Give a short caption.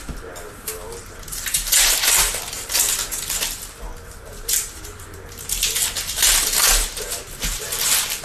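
Foil wrappers of Panini Donruss Optic basketball hobby packs crinkling and tearing as packs are ripped open, in a series of short crackly bursts, with cards handled in between.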